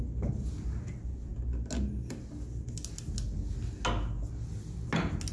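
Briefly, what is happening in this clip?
Hand ratchet clicking in short runs while the bolts of a motorcycle clutch's pressure plate are tightened, with knocks of the tool against metal in between.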